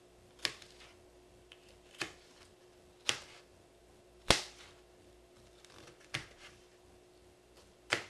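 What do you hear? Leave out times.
Chef's knife dicing red bell pepper on a plastic cutting board.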